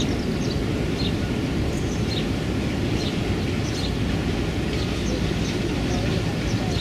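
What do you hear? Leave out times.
Steady low rumble of a tugboat's diesel engines running under way, with birds chirping briefly and repeatedly over it.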